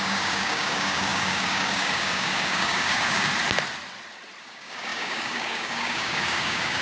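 HO-scale model trains running: a steady whir of the Stewart Hobbies locomotive motors and wheels rolling on the track. A sharp click about three and a half seconds in, then the sound briefly drops away for about a second before returning.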